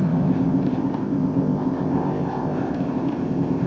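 Stock car racing engines running together in a steady drone, their pitch rising and falling as the cars circulate.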